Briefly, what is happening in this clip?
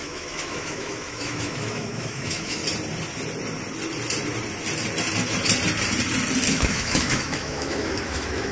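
Model electric train running on the layout's track: a steady motor hum with scattered light clicks from the wheels over the rail joints.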